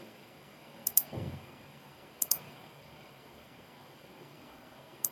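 Computer mouse clicking three times in near silence: short, sharp clicks about half a second in, about two seconds in, and near the end.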